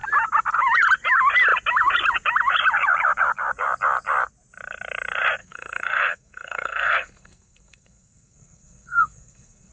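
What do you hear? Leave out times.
Green pigeon (punai) call imitated by mouth to lure the birds.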